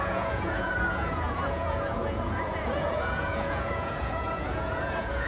Kermesse, Amay
Parish fair at Amay, near Liège, Belgium. Zoom H2, front channels of a 4-channel recording.
Belgium